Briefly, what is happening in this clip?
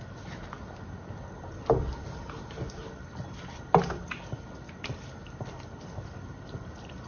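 Wooden spoon stirring chunky soup ingredients in an enameled Dutch oven, giving scattered soft knocks and scrapes against the pot.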